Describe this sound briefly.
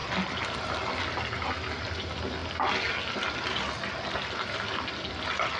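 Matoke and beef sauce sizzling in a non-stick pot.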